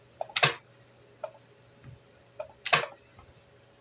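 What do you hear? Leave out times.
Computer mouse clicking at an uneven pace, a dozen or so sharp clicks with a few much louder ones among them.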